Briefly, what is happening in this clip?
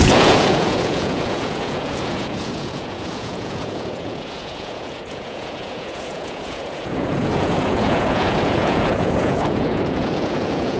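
Wind blowing on the microphone over open mudflats.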